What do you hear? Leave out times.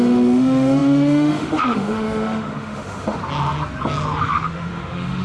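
BMW E36 320i rally car's straight-six engine driven hard, the revs rising and falling over and over as it takes a stage, with tyres squealing through the corners.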